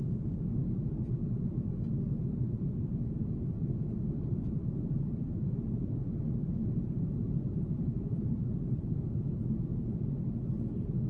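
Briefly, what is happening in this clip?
Cabin noise of an Airbus A330neo in flight, heard from a window seat: a steady low rumble of its Rolls-Royce Trent 7000 engines and the air rushing past the fuselage, unchanging throughout.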